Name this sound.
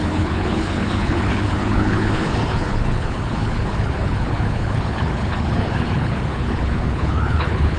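motorcycle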